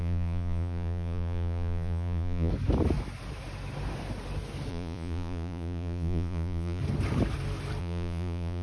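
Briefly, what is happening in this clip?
Shrimp trawler's engine running steadily under way, with wind buffeting the microphone and waves washing along the hull.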